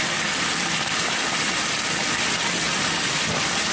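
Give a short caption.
Raw chicken pieces sizzling in hot oil and ginger-garlic paste in a steel kadhai.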